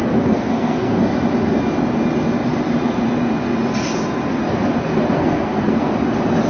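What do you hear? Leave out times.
London Underground S7 Stock train running at speed between stations, heard from inside the carriage: a steady rumble of wheels on rail with a low motor hum and a few faint clicks.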